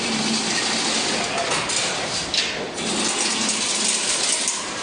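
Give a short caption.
Fully automatic single-wire chain link fence machine running, weaving wire into diamond mesh.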